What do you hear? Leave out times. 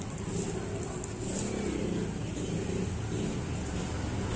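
A steady, loud low rumble like a running engine, with light crinkling of a plastic mailer bag being cut open.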